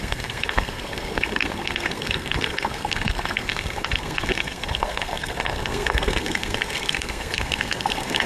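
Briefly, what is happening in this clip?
Underwater reef ambience.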